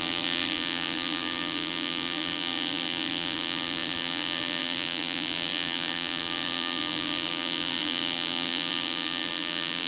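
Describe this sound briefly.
Holztek CNC-2500A horizontal CNC boring machine running: a steady rushing hiss with several steady whining tones from its drilling heads.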